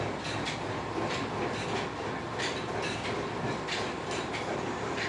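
A 20-year-old Upkar oil expeller running: a steady, loud mechanical drone with irregular metallic clacks about twice a second.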